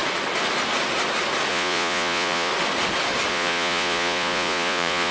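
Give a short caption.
Stone-crushing plant running: the crusher, conveyor belts and screen make a steady, loud mechanical din as they process rock.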